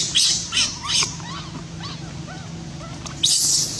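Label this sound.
baby monkey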